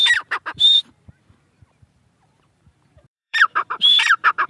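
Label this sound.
grey francolin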